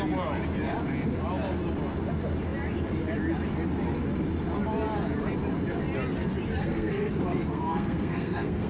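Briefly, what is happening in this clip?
MBTA Green Line light-rail train running through the subway tunnel, heard from inside the car: a steady, loud low rumble of wheels on rail and traction motors.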